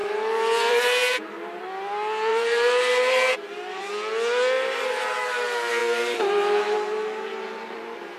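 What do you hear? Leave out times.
Racing motorcycle engines at high revs on a circuit.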